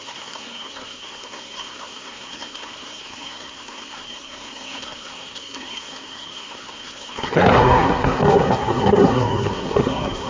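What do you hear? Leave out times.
Soft, steady rain.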